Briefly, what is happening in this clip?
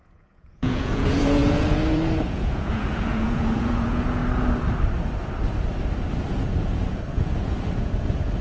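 BMW M2 Coupé's 3.0-litre twin-turbo straight-six driving on the road, its note rising and falling through the revs.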